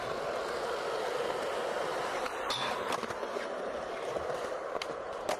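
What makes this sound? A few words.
skateboard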